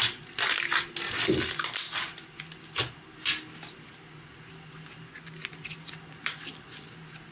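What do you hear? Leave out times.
Clear slime with makeup mixed in being squished and pressed by hand, making sharp clicking pops.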